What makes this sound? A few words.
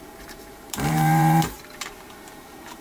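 desoldering pump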